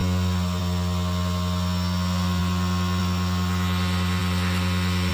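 Electric sewing-machine motor standing in for the engine, spinning the distributor of an ignition simulator with a steady hum.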